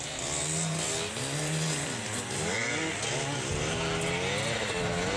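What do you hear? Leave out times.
Vintage off-road motorcycle engine revving up and dropping back again and again as the rider works the throttle, its pitch rising and falling throughout.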